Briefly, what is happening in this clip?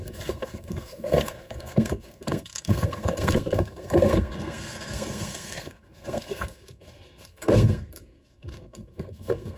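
Cardboard packaging being handled.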